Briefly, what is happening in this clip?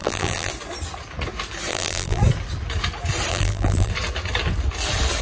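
Wind gusting on the microphone, with scattered mechanical clicks and rattles.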